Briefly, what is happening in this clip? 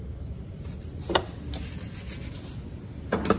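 Scattered light clicks, taps and rubbing of gloved hands on plastic engine parts over a steady low hum.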